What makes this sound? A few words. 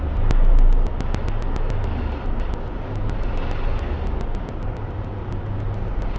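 bulldozer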